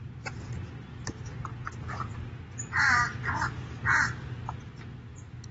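A bird calling three times in quick succession, each call short. Before the calls come a few faint clicks and rustles as a page of a spiral-bound book is turned.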